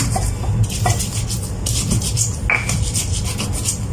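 Stone pestle grinding bird's eye chilies, garlic and shallots with salt in a stone mortar (ulekan and cobek): gritty scraping strokes in spells of about a second, with a short knock of the pestle now and then. This is the hand-grinding of a spice paste.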